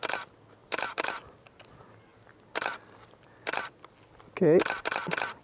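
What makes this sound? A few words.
camera shutter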